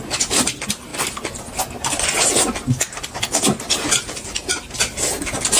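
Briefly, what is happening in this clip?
Someone eating close to the microphone: a rapid, irregular run of chewing and smacking sounds, louder in a few patches.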